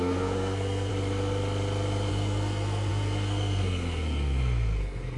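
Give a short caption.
Subaru Legacy Touring Wagon 2.0 GT spec.B's EJ20 turbocharged boxer four idling steadily, heard at its exhaust tailpipes.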